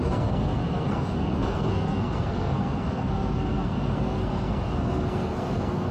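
Inside an X'Trapolis electric suburban train carriage: a steady rumble with a faint high whine, and two sharp knocks in quick succession shortly after the start.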